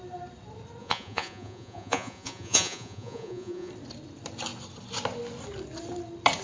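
Wooden spatula knocking and scraping against a stainless steel pot while mixing raw chicken with chopped parsley and spices. The knocks come irregularly, the loudest about two and a half seconds in and again about six seconds in.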